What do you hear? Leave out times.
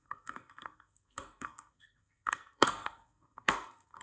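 Dry, medium-hard lump chalk being bitten off and chewed with the mouth.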